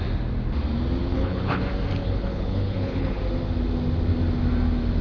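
Honda CBR600RR's inline-four engine running at low revs as the bike pulls slowly away on a first practice ride. The pitch rises a little about a second in, then holds steady.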